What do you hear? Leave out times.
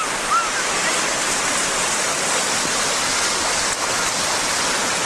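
Ocean surf washing steadily in the shallows.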